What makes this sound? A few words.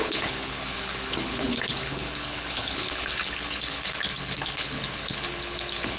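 frying food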